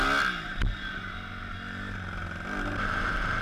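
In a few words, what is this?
motorcycle engine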